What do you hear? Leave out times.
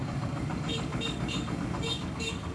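Single-cylinder diesel engine of a homemade công nông three-wheeled truck, running steadily with a fast chugging as it pulls a trailer loaded with concrete piles.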